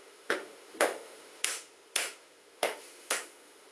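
A man slapping his own arms with his hands, the way a wrestler slaps his muscles before a fight: six sharp slaps, about two a second.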